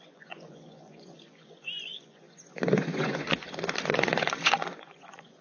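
Small birds splashing as they bathe in a shallow pond, in a burst of about two seconds starting halfway through, with a short bird call about one and a half seconds in.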